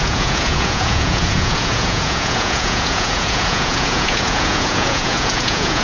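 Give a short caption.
Heavy thunderstorm rain and wind pouring down in a steady, dense hiss.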